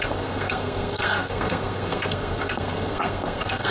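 Dry-erase marker drawing on a whiteboard: faint scratchy strokes and scattered light ticks, over a steady low hum.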